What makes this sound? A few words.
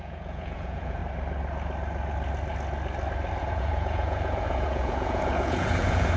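diesel locomotive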